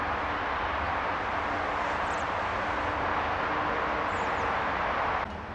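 Steady noise of passing traffic, which drops off abruptly about five seconds in.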